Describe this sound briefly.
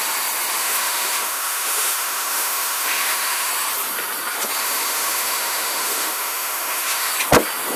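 Handheld vacuum cleaner with a crevice nozzle running steadily, an airy hiss as it is worked over a motherboard.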